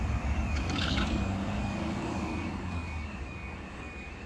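A UK level crossing's two-tone 'yodel' warning alarm sounding steadily as the crossing begins its warning sequence. A van crosses over the tracks, its engine and tyre noise fading away, with a short hiss about half a second in.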